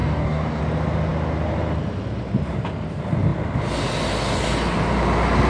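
A Mercedes-Benz grain truck's diesel engine, with a low steady hum at first, then engine and tyre noise swelling from about three and a half seconds in as the truck approaches and draws close.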